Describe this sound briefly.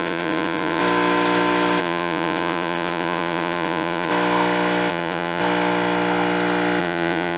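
A De'Longhi espresso machine's vibration pump hums steadily while it pulls a shot of espresso.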